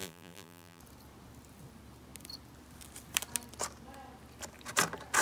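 A cat chewing a slice of pizza in its cardboard delivery box: scattered small crunching clicks and cardboard crackles, in a cluster about two and a half seconds in and a louder one near the end.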